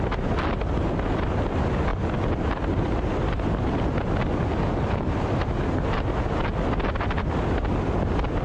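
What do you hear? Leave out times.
Steady rush of wind buffeting the microphone over the road and tyre noise of a car travelling at expressway speed.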